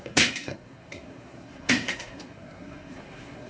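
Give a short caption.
Rolls of pennies being taken out of cardboard coin boxes and set down, making irregular sharp knocks and clacks over a steady background.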